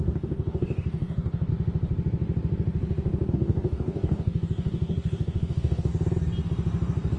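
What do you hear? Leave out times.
Honda CBR250RR's parallel-twin engine running while riding.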